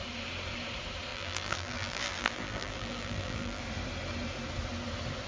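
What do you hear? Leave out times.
Steady low buzzing hum of background noise.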